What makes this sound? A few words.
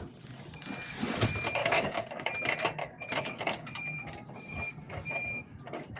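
reversing alarm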